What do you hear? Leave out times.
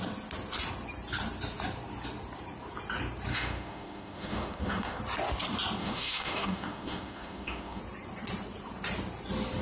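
Irregular light taps and knocks of a baby's hands on a plastic high-chair tray while picking at bits of hard-boiled egg.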